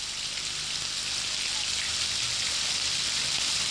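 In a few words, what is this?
water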